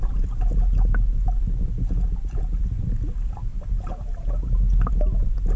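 Water heard through a submerged camera: a heavy, muffled rumble with scattered small knocks and splashes as a hooked rainbow trout struggles near the surface.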